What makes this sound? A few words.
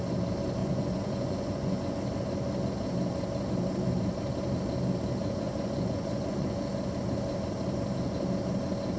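bus engine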